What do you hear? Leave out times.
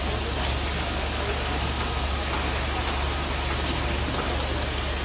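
Concrete pump truck's diesel engine running steadily while it pumps concrete through the boom hose.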